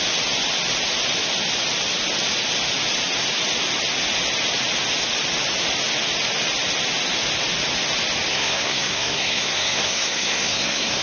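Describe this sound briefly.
Heavy rain pouring down in a steady, dense hiss.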